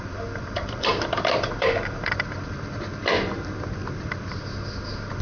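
About four sharp clicks on a Commodore PET's keyboard as the test program is typed in and run, the last a half, about three seconds in, the loudest, over a faint steady hum.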